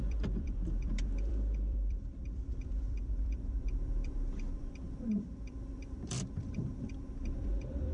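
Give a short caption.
Inside a car cabin on the move: a steady low rumble of engine and tyre noise as the car pulls away and drives along.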